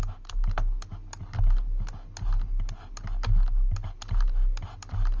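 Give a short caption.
Rapid, irregular clicking of a computer keyboard and mouse as faces are selected and deleted, with dull low thumps along with the clicks.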